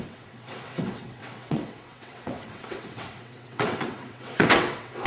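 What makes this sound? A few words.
footsteps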